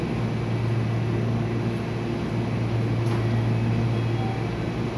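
Steady low hum of a JR West 223-series electric train standing at the platform, its onboard equipment running, under a general station-platform noise.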